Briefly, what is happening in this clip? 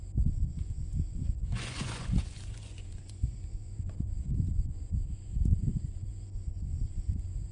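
Low, irregular rustling and bumping of hands working yarn and a crochet hook close to the microphone, over a steady faint high whine.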